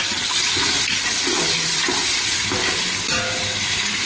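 Chopped onions sizzling and crackling in hot oil in a steel pot, a steady hiss with many small pops. A single sharp knock about three seconds in.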